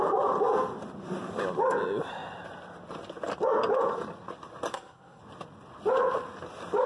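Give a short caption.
A dog barking: several short, pitched barks at irregular intervals.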